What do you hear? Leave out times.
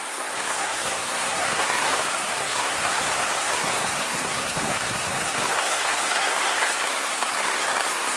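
Heavy rain falling on water and wet ground, a steady hiss.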